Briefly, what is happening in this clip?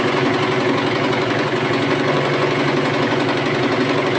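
Singer Promise portable electric sewing machine running steadily at speed, stitching a gathered ruffle seam, with a fast even needle rhythm.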